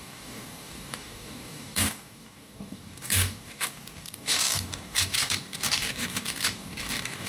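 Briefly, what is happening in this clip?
Plastic keys of a computer keyboard clicking and clacking irregularly as hands and a cloth rag are worked over them, in quick uneven runs of sharp taps.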